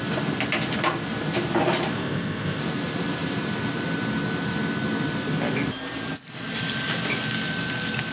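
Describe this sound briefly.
Yoder pellet smoker running with a steady hum and a thin whine, while burger patties sizzle on its grate. A metal spatula clicks and scrapes against the grate from time to time.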